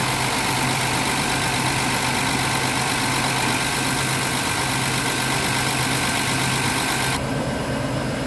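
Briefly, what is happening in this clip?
Scania R470 diesel engine idling steadily with an even low hum.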